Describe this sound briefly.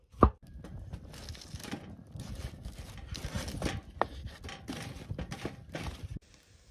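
A chef's knife chopping garlic on a wooden cutting board.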